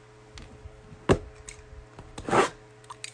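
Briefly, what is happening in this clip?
Cardboard trading-card boxes and their wrapping being handled.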